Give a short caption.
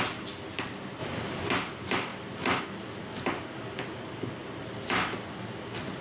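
Kitchen knife cutting a red onion on a cutting board.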